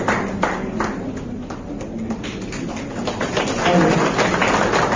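Scattered hand clapping from a small crowd, thinning out after about a second and picking up again near the end, with some voices mixed in.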